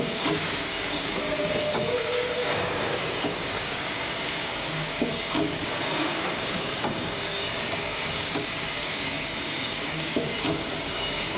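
Rotary plastic-rubber shoe-sole injection moulding machine running: a loud steady hiss with irregular clanks and knocks scattered through it.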